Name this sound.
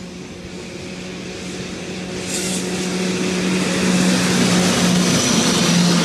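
truck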